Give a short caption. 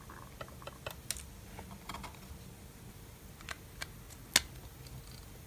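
Small plastic clicks and taps of hands working parts onto a keypad circuit board, scattered throughout.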